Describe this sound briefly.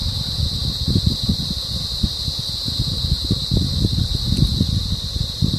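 A steady high-pitched whine or drone that does not change, over irregular low rumbles and thumps from the hand-held camera shaking in the jeep.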